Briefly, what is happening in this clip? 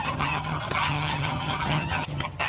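A flock of white domestic geese honking loudly and repeatedly while two ganders fight among them.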